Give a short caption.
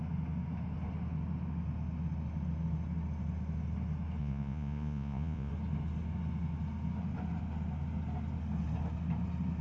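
Tata Hitachi crawler excavator's diesel engine running steadily as the machine works, a continuous low drone.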